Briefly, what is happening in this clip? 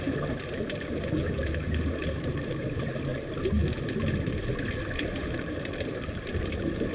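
Scuba divers' exhaled bubbles from the regulator, heard underwater.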